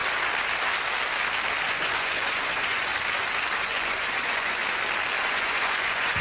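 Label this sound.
applause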